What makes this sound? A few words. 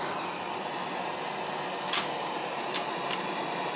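case annealer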